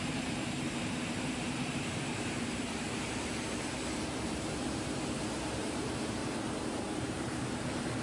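Ship's engine-room machinery running: a loud, constant drone with a steady low hum and no change in speed.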